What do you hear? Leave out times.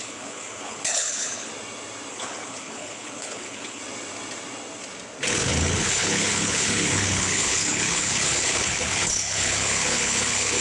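A few light metal clicks of a wrench on the drain-pipe fitting under a commercial garbage disposal.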